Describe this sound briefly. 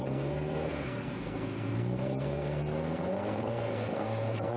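Freshly installed Toyota 3S-GTE turbocharged inline-four of a 1990 Celica All-Trac GT-Four running.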